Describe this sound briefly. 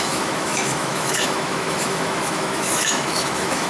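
A wooden cam-driven kinetic wave machine running.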